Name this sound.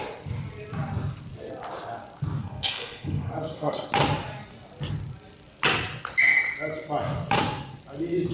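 badminton racket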